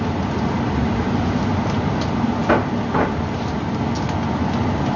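Bacon and onions sizzling steadily in a frying pan as a wooden spoon stirs them, with a few short knocks or scrapes of the spoon a little past halfway.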